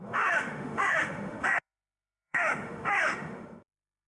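Crow cawing: three harsh caws, a short pause, then two more, each call dropping in pitch.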